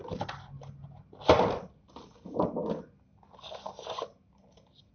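Packaging being handled: a clear plastic cover lifted off a cardboard headphone box and the box and contents handled, in several short, irregular bursts of noise, the loudest about one and a half seconds in.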